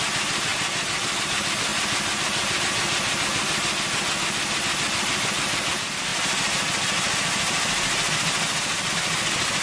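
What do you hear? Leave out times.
Pressure washer spraying water through a mechanical swing nozzle: a steady, dense hiss of spray over the machine's motor hum.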